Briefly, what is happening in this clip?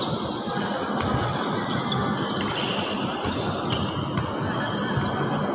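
A basketball bouncing on an indoor court, with steady echoing gym noise and the scuffs and squeaks of players' shoes.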